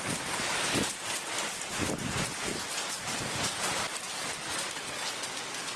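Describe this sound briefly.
Loud hailstorm: a dense, continuous clatter of hailstones pelting down, with heavier surges a few times.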